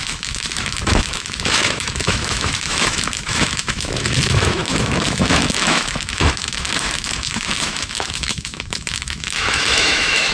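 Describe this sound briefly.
Nylon sleeping bag and stuff sacks rustling and crinkling as they are handled and unpacked.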